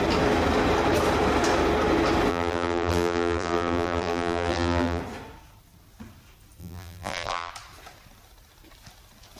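Werner & Pfleiderer Multimatic dough divider-rounder running with a steady hum and mechanical rattle, then shut off about four and a half seconds in and running down to quiet within a second. After that come only light taps and knocks of dough pieces being handled on the steel table, the loudest pair about seven seconds in.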